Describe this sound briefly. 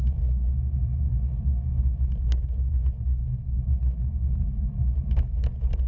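Steady low rumble of wind and road noise on a camera travelling low over an asphalt road.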